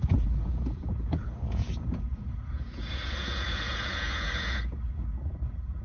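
A puff on a vape: a steady breathy hiss lasting about two seconds, after a few light clicks and knocks of handling.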